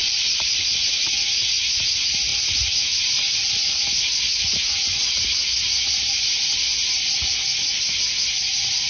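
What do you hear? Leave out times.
Chorus of cicadas buzzing, a dense high-pitched drone that pulses quickly and evenly.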